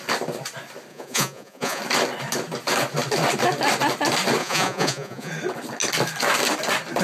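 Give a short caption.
A dog pawing at a cat's circular track-ball toy: the ball clatters around the plastic track and claws scrape the cardboard scratch pad. It makes a busy run of clicks and scrapes.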